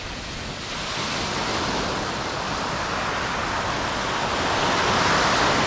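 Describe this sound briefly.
Surf breaking and washing up a sandy beach: a continuous rushing hiss that swells with each breaker and eases between them.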